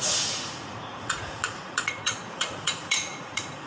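A steel spoon clinking and scraping against a small glass bowl, about ten sharp clinks at an uneven pace of three or four a second, as ground almond is scraped out of it into the pan. A brief soft hiss comes just before the clinks.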